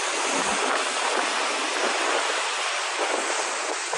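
Steady rush of wind and churning wake water on the open deck of a moving cruise boat, with a couple of low thumps of wind buffeting the microphone.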